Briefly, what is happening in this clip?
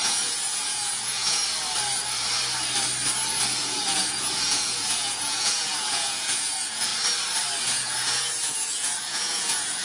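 Electric angle grinder with a sanding disc grinding and smoothing a steel sword blade cut from a motorcycle brake rotor. The motor's high whine wavers up and down as the disc is pressed onto the metal and eased off.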